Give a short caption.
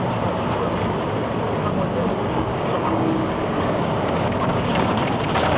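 Volvo Olympian double-decker bus heard from on board while under way: its engine and drivetrain run steadily under the loud, constant rattling of the bodywork.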